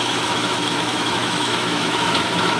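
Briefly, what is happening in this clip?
Floor drill press motor running steadily with a low hum while the bit is fed down into a block of wood.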